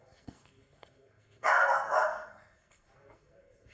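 An adult dog barks once, a short, loud bark about halfway through, lasting under a second.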